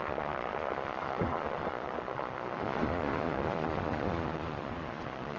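Steady wind and sea wash at a rocky shoreline: an even rushing noise that swells slightly a couple of times.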